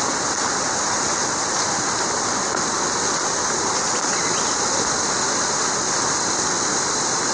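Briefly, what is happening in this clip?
Steady outdoor ambience.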